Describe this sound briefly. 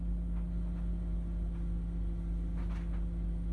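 Orion VII OG diesel-electric hybrid transit bus idling while stopped, a loud steady low rumble with a constant droning hum.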